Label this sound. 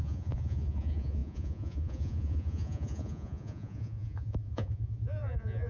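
vehicle engine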